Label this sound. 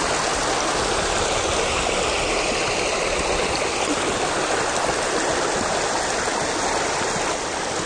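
stream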